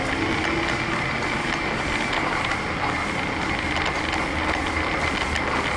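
Electric wheelchair's drive motors running with a steady high whine as it moves along a hard corridor floor, with scattered light clicks and knocks.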